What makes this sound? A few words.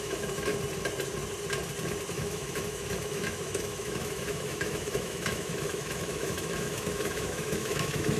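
stand mixer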